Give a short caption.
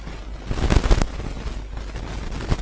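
Computer mouse clicking.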